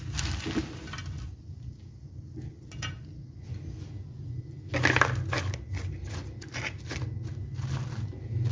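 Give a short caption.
Crisp fried potato sticks being scraped out of a flat pan and dropped into a paper-lined plastic lunchbox, with crunchy scraping and paper crinkling. It comes in two spells.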